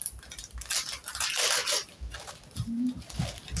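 Small plastic product packaging being handled and opened by hand: a few short bursts of crinkling and tearing, the loudest about one and a half seconds in.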